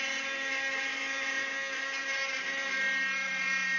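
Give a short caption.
Trim router spindle on a LEAD CNC 1010 router running at high speed and cutting into a painted wooden sign board.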